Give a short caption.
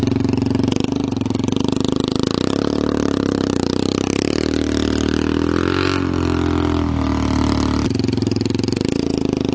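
Honda four-wheeler engine running hard and revving while towing a kayak through a pond and across grass, its pitch rising and falling with the throttle several times.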